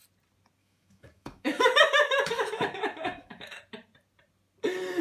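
A woman's wordless vocal reaction to a very sour spray candy: a loud, pulsed, strained cry starting about one and a half seconds in and lasting about two seconds, then a short held note near the end.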